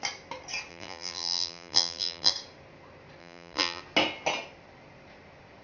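Metal spoon scraping and clinking against the bowl and the tawa as thick oats chilla batter is scooped out and spread thin on the griddle. It comes as a string of short scrapes and clicks, loudest a little past the middle, and stops about four and a half seconds in.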